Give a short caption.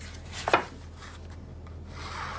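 Sheets of patterned paper sliding and rubbing across a cutting mat as they are shuffled by hand.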